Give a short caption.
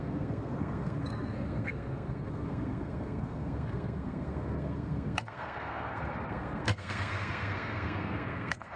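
Honor guard drill: about eight sharp cracks of rifles and boots striking in turn, each ringing out in the stone hall's long echo, over a steady background hubbub.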